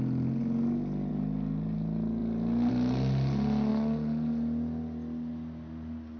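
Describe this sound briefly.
2008 Honda Civic's four-cylinder engine and exhaust accelerating past and driving off down the street.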